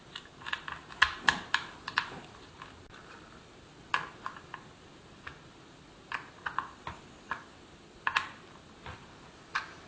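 Small metal spanner clicking on a hex nut as it is refitted and turned to tighten a ground strap's terminal onto a circuit board: scattered sharp metal clicks at an uneven pace, some in quick pairs.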